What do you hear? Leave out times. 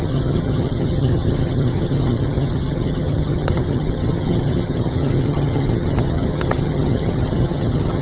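A steady low electrical-sounding hum over a constant faint hiss.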